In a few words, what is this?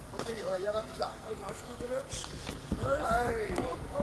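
karate strikes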